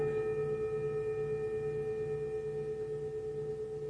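A struck metal sound-healing tone ringing on as one steady, clear pitch with fainter higher overtones, slowly fading with a gentle wavering pulse.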